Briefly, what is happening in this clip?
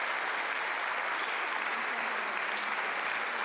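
Audience applauding at length.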